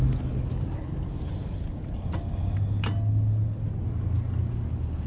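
Low steady rumble with wind on the microphone, and a sharp click about three seconds in.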